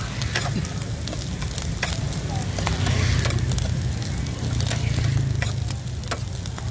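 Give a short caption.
Corn kernels with shrimp sizzling in butter in a wide metal pan while a metal spatula stirs them, with frequent sharp clicks and scrapes of the spatula against the pan. A low steady rumble runs underneath.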